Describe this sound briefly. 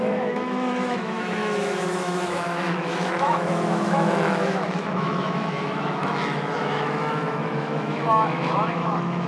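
Four-cylinder compact race cars running laps on a paved short oval. The engines rev up and down through the turns and swell louder several times as cars pass.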